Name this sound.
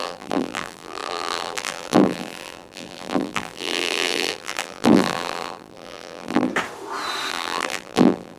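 footsteps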